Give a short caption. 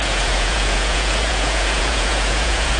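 Heavy rain pouring onto a flooded street, a steady hiss.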